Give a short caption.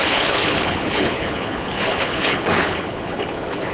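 Typhoon wind and driving rain.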